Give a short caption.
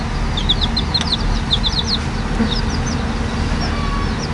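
Baby chicks peeping: a steady run of short, high cheeps that fall in pitch, with a few louder calls now and then, over a low steady hum.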